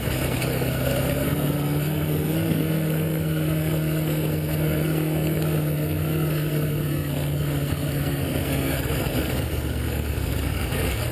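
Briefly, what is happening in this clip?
Off-road vehicle's engine running steadily under load while driving over sand.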